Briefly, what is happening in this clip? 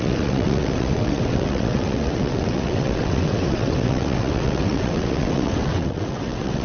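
Shallow stream rushing and splashing over rocks, a loud, steady noise of running water.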